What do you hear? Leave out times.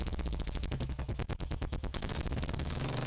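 Royal Enfield Bullet 350's single-cylinder engine revved through a short black Mini Punjab aftermarket silencer.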